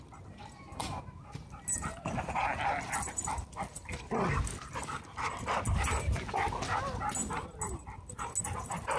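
Dogs playing rough at close range, with scattered barks and yips over scuffling and rustling noise.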